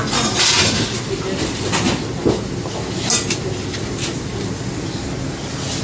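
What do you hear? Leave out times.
Wooden rolling pin rolled back and forth over dumpling wrappers on a stainless steel worktable, with a few light knocks. Under it runs a steady low rumble of kitchen background noise, with faint voices.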